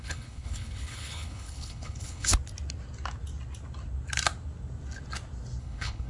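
Scattered light clicks and crunches as a monitor lizard bites at a slightly cracked quail egg held in its jaws and shifts about in a plastic tub, with one louder click about two and a half seconds in.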